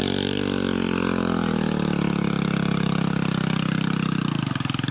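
Motorcycle engine revved up and held at steady revs, dropping back to a slow idle beat near the end.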